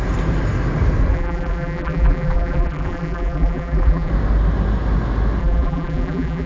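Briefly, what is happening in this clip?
Steady road noise inside a moving car's cabin at highway speed: a low rumble of engine and tyres with wind hiss.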